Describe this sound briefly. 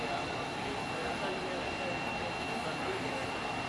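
Turbofan engines of a BAe 146-family four-engine jet air tanker as it rolls along the runway: a loud, steady jet rumble with a high whine held on one pitch.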